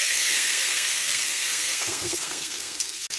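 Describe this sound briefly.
Ribeye steak frying in an electric waffle maker: a steady sizzling hiss with scattered small pops and crackles of fat and juices.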